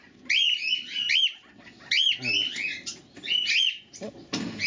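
Cockatiels calling noisily in an aviary flock: short chirps that rise and fall, in repeated bursts about a second apart.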